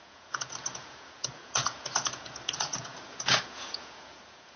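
Typing on a computer keyboard: a quick run of key clicks for about three seconds, ending in one louder keystroke.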